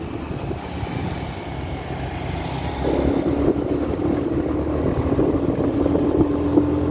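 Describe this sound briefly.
Motorcycle engine running under way, heard from the rider's seat with wind buffeting the microphone.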